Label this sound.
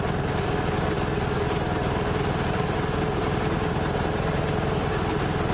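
vehicle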